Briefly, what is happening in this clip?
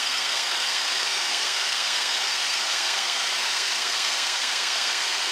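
Steady rushing noise on the flight deck of a Boeing 737-800 in flight: airflow over the nose and windshield mixed with the cabin air-conditioning, holding a constant level.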